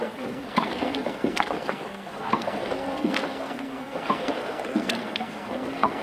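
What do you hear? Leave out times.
Indistinct voices talking over a steady low hum, with scattered clicks and knocks.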